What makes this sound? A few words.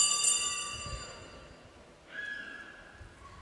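bell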